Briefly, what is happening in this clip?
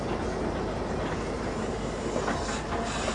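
Truck-mounted borewell drilling rig running steadily while drilling, its engine and rotating drill rod making a dense mechanical noise.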